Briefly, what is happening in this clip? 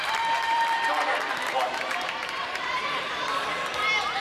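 Voices of players and spectators carrying through an indoor gym between volleyball rallies, with short sneaker squeaks on the hardwood court.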